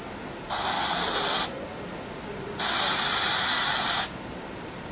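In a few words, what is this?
phone speaker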